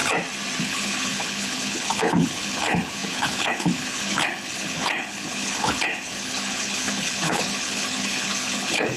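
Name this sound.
knife chopping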